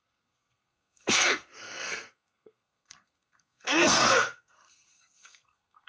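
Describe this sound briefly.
A man sneezing loudly several times in two bouts.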